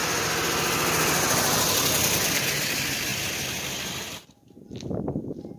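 Ford Super Duty pickup truck driving up and passing close by, its engine running loudly and steadily. The sound cuts off abruptly about four seconds in, followed by footsteps on pavement.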